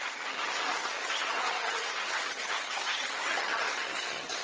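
Audience applauding steadily in a hall after a comedy punchline, the clapping dying down near the end.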